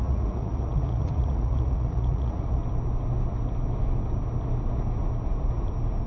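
Steady road and engine rumble of a moving car heard from inside the cabin through a dashcam's microphone, with a faint thin high whine held throughout.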